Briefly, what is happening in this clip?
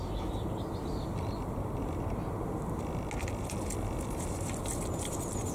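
Light clicks and rubbing from gloved hands threading a new oil pressure switch into the engine block by hand, over a steady background hiss with a few faint bird chirps.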